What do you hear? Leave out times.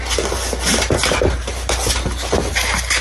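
Miniature schnauzer puppies play-growling and yipping as they wrestle, with scattered small clicks and scuffles.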